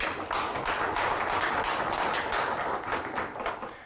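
Audience applauding, a dense patter of many hands clapping that thins out and dies away near the end.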